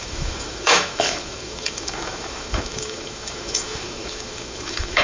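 Metal serving spoon and ladle clinking and scraping against a stainless steel pan and a plate as shrimp stir-fry is spooned out. There is one sharp clink about a second in, then a few fainter clicks.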